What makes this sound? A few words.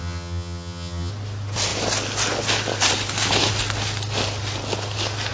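footsteps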